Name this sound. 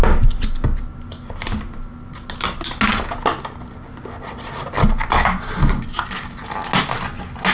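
packaging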